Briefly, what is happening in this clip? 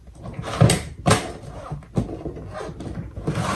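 Pink hard-shell suitcase being closed and handled.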